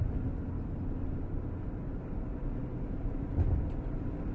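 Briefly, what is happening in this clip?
Steady road and engine noise heard inside a moving vehicle's cab while driving on a highway, deep and rumbling.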